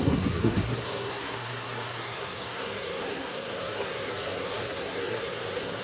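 Sharp microwave oven running, a steady hum with several steady tones, together with the whir of a wall fan. A loud burst of noise fills the first second, and the tones drop out for a moment before coming back about three seconds in.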